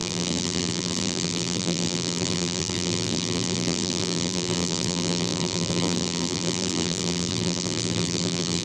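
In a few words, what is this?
film ambience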